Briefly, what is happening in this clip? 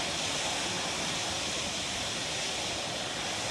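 Boeing 757 twin Rolls-Royce RB211 turbofans at taxi power: a steady jet whine over a rush of noise that swells and eases slightly.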